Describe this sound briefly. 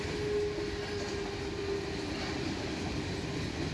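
Freight cars of Norfolk Southern train 31T rolling past at speed: a steady, loud rumble of steel wheels on rail with fast clicking.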